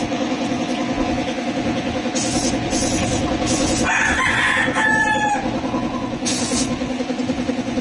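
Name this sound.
rooster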